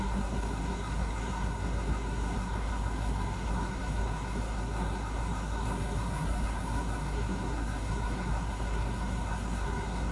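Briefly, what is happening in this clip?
Steady low rumble of an idling vehicle, heard from inside the stopped car, with no change throughout.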